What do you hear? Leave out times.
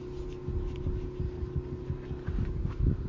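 Small metallic clicks and clinks of hands handling a sailboat's propeller and shaft hardware.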